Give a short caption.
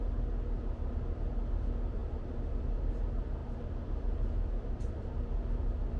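Diesel multiple unit idling while stopped at a station, a steady low engine rumble heard from inside the carriage.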